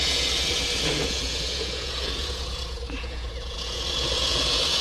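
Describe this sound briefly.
Manual push reel mower's spinning blades whirring and clattering through grass, fading as it is pushed away and growing louder again as it comes back close.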